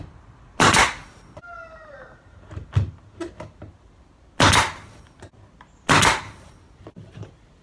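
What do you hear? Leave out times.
Finishing nailer firing nails into the corners of a wooden frame.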